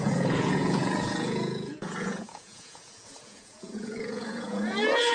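A lion growling and roaring low and rough, cut off abruptly about one and a half seconds in. Near the end, after a quieter stretch, comes a louder animal call that rises and falls in pitch.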